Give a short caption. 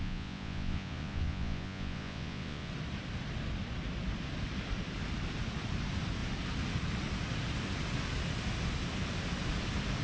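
Waterfall pouring from a concrete outlet down a rocky slope: a steady rushing of falling water that grows gradually louder and brighter as it is approached.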